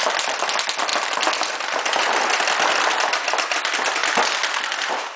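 Several paintball markers firing reball rounds in rapid, overlapping strings of shots in a large sports hall. The firing thins out near the end.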